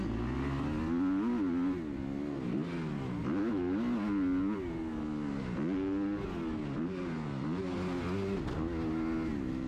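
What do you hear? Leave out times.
Motocross bike engine heard from the rider's seat, revving up and dropping back over and over as the throttle is opened and closed through the corners and straights of a dirt track.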